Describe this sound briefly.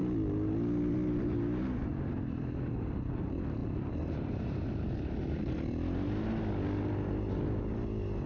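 KTM 450 dirt bike's single-cylinder four-stroke engine revving under hard riding, its pitch rising and falling again and again as the throttle is worked, over a steady rush of noise.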